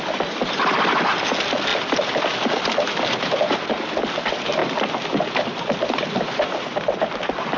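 Hooves of several horses clopping irregularly on arena dirt, with a brief louder noise about half a second in.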